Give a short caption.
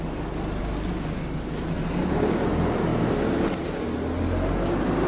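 Dennis Dart SLF single-deck bus heard from inside the passenger saloon, its diesel engine and drivetrain droning as it drives.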